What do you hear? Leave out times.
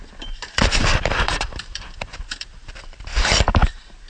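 Landing net and fishing gear being handled in the bottom of a wooden boat, around a landed salmon: rustling, scraping and scattered clicks.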